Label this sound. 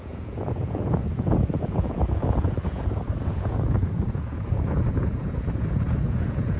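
wind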